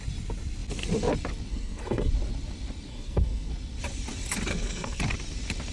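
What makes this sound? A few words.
panel handling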